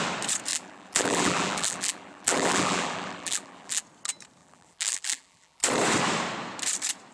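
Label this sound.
shotgun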